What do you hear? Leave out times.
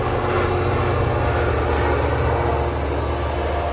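Intermodal container freight train passing.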